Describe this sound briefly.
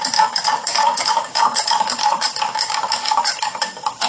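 Spoon stirring a drink in a drinking glass, clinking against the glass.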